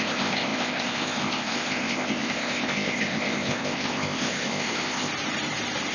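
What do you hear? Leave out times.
Small rice huller running steadily while it mills paddy: a loud, even machine noise.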